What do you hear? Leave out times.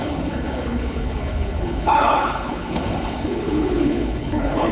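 A man's voice calling out counts for a group drill in a large hall.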